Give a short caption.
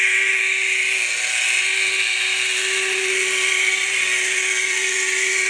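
A 1960s Lindberg HO switch engine's small electric motor and worn gear and belt drive running loud, with a high whine that wavers in pitch; the motor bearings are worn.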